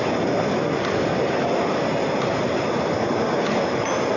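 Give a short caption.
Loud, steady exhibition-hall background noise, a dense even din.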